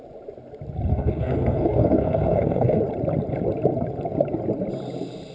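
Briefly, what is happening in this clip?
Scuba regulator breathing heard underwater.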